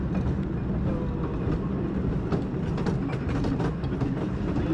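Tonnerre 2 Zeus wooden roller coaster train rolling slowly on its wooden track: a steady low wheel rumble with irregular clicks and clacks.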